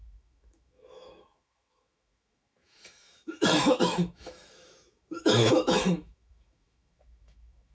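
A man coughing in two bouts a second or so apart, each a quick run of several coughs, the cough that follows inhaling a dab of cannabis concentrate.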